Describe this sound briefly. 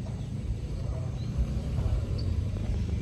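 Rural outdoor ambience: a steady low rumble with a few short, faint bird chirps scattered through it.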